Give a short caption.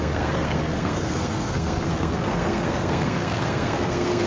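Bajaj Pulsar NS200's single-cylinder engine revving hard under full acceleration in third gear, with heavy wind rush on the microphone.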